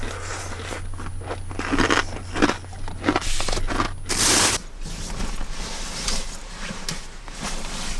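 Crinkling and rustling of a plastic snack bag being handled, in short irregular bursts, with a loud burst of crinkling about three and a half to four and a half seconds in.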